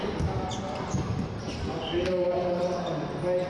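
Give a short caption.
Dodgeballs thudding and bouncing on a hard indoor court at irregular moments, over steady shouting and calling from players and spectators, echoing in a large sports hall.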